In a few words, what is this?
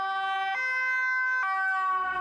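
siren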